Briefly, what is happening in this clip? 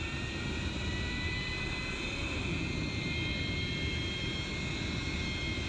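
Zip line trolley pulleys whining along the steel cable during a ride.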